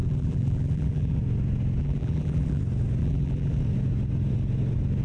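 Harley-Davidson cruiser's V-twin engine running steadily at highway cruising speed, heard from the rider's seat. There is no change in pitch or level.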